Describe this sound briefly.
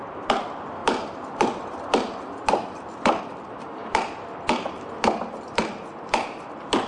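Tamahagane-steel hunting knife chopping into a green bamboo pole.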